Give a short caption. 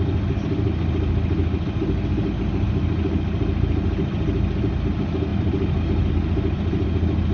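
A boat's engine running steadily under way.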